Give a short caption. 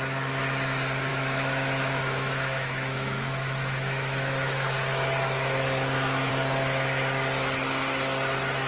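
A small engine or motor running with a steady drone and an even hum.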